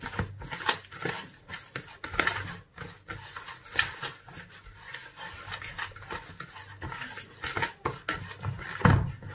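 Fingers working a thick, wet paste of ground spices, lemon juice and olive oil around a bowl: irregular squishing and scraping strokes against the bowl, with a louder flurry near the end.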